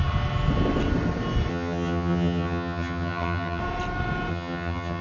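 A sustained droning chord of several steady held tones from the film's background score, over a low rumble of city street traffic.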